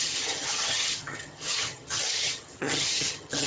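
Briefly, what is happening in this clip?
Hand mixing a flour dough in a plastic bowl: faint, repeated rustling and squishing as the fingers work the flour.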